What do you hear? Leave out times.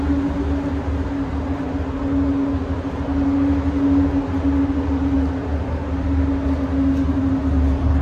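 Large motor yacht's machinery running while it maneuvers to dock: a steady low hum over a deep rumble.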